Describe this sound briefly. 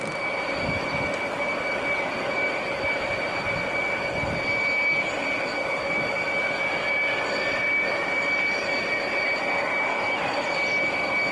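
Jet engines of a Boeing 737-800: first a broad rushing noise with dense crackle as the airliner taxis past.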